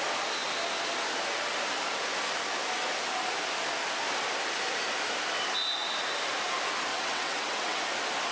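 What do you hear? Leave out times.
Steady rush and splash of pool water and water features in an echoing indoor water park, with the chatter of many voices underneath.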